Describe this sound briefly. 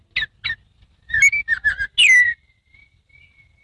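Orange-headed thrush (anis merah) singing.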